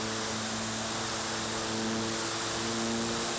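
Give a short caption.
Air rushing past a radio-controlled glider as it glides with its motor off.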